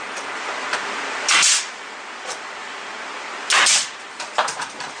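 Pneumatic nail gun fired twice, about two seconds apart, each shot a short burst with a hiss of air, followed by a few lighter knocks as a cabinet face frame is fastened.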